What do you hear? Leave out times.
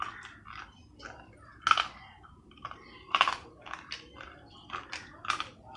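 Dry slate pencil being bitten and chewed.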